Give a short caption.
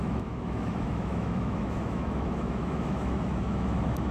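Diesel engines of Class 43 HST power cars running as the train pulls away.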